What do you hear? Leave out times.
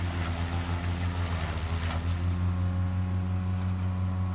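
Tractor engine driving a forage chopper that is chopping hand-fed maize stalks for silage.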